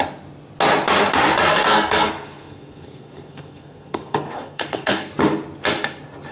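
A plastic food container of ice cream mix knocked down several times in quick succession on a plate to settle the mix and release air bubbles. In the second half its plastic lid is pressed on, with a few scattered clicks and knocks as it snaps shut.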